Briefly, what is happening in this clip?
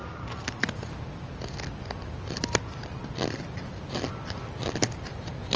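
Fixed-blade knife shaving thin curls off a small piece of dry wood, to make tinder for a fire. A series of short, sharp scraping strokes at an uneven pace.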